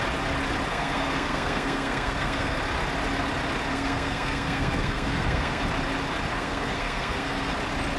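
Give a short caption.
Engine running steadily, with dense mechanical noise and a regularly pulsing hum.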